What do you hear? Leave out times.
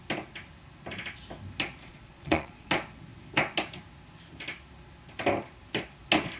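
Footsteps of upstairs neighbours walking on a noisy floor, heard through the apartment ceiling as irregular knocks and thuds, some in quick runs.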